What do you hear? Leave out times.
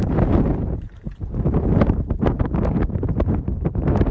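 Wind buffeting the phone's microphone in loud, irregular gusts.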